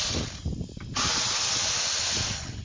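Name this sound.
cordless ratchet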